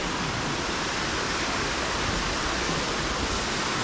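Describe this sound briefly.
Steady, even rushing noise with no break and a flickering low rumble underneath.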